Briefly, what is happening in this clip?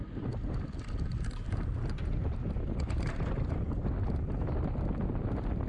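Wind buffeting the microphone as a mountain bike is ridden, with frequent knocks and rattles from the bike over rough ground.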